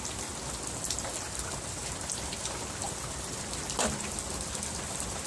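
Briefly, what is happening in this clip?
Steady rain falling, an even hiss.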